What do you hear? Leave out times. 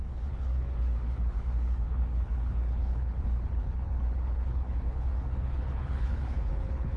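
A car being driven.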